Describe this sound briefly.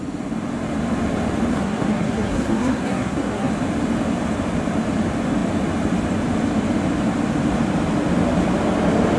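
EU07 electric locomotive and its passenger coaches rolling slowly along the platform road.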